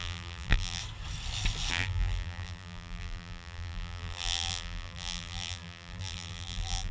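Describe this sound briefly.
A boat's engine drones steadily.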